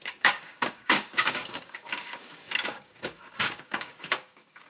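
Irregular sharp clicks and knocks of plastic and sheet metal as the power supply and its cable connectors are worked loose inside a Dell OptiPlex 7010 desktop's steel case.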